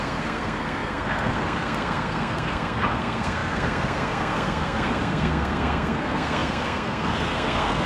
Donegall Square N, Belfast, UK - Belfast City Hall
Recording of more locals and visitors passing at the junction that intertwines city centre, daily shopping, and commuters. There is a lot more chatter in the nearby area as people are heading home due to the new Lockdown 2 in Belfast beginning.
Northern Ireland, United Kingdom, 16 October 2020